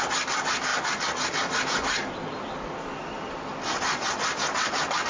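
A small triangular hand file rasping back and forth in the thread grooves of a cut metal lead screw, in quick strokes several a second: two runs of filing with a pause between them. It is deburring the cut end, taking off the burr the cutoff wheel folded over on the five-start thread.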